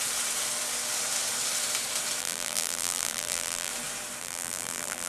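Chicken pieces frying in hot oil in a nonstick skillet, sizzling steadily, with a faint steady hum underneath.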